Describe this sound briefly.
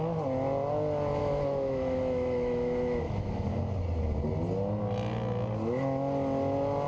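Can-Am Maverick X3's turbocharged three-cylinder engine driven hard, heard from inside the cab. The revs rise and fall over and over as the throttle is opened and let off, with a faint steady high whine underneath.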